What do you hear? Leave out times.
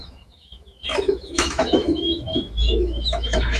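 Pigeons cooing.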